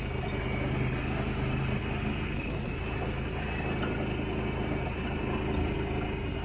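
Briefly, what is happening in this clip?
Off-road vehicle engine running steadily at an even, low speed, its pitch holding constant.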